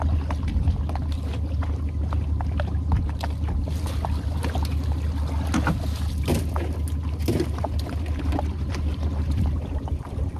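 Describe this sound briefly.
Boat engine idling steadily while the boat runs slowly along a crab trotline, with a few sharp knocks scattered through.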